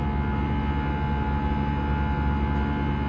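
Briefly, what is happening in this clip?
Steady jet engine and air-conditioning hum inside an Airbus A319's passenger cabin, a low rumble carrying many fixed tones.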